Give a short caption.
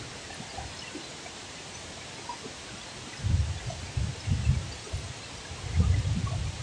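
Steady rush of a tall waterfall pouring into a plunge pool, with scattered short faint calls over it and uneven low rumbles.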